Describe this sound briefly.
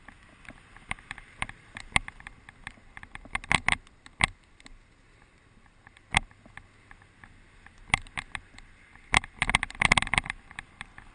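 Mountain bike rattling over a bumpy, leaf-covered dirt trail: irregular sharp knocks and clatter over steady tyre and rolling noise.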